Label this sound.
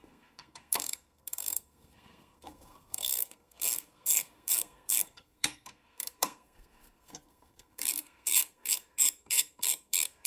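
ratchet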